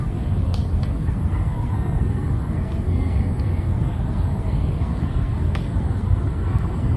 大安森林公園, 大安區 Taipei City - Night in the park
in the Park, Traffic noise
Zoom H2n MS+XY